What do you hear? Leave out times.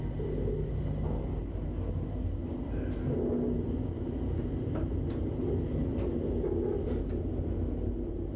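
A steady low rumble and hum inside a moving hydraulic elevator car in a metro station.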